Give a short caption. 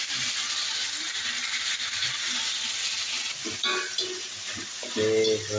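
Mangrove clams (lokan) in soy-sauce gravy sizzling steadily in a metal wok while a slotted spatula stirs and scrapes the pan.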